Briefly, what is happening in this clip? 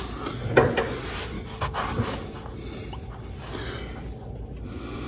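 Engine oil draining in a thin stream from the drain-plug hole of a Honda Gold Wing GL1800 into a drain pan, a faint steady pouring.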